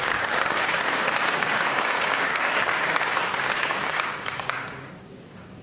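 A large theatre audience applauding, the clapping dying away about four and a half seconds in.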